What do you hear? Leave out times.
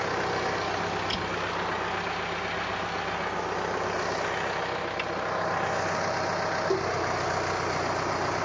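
John Deere 4066R compact tractor's diesel engine running steadily while the front loader raises and opens a root grapple.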